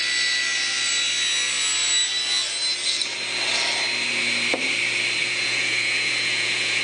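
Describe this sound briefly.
Table saw running steadily, its blade cutting a steep angle through a board pushed along a fence jig.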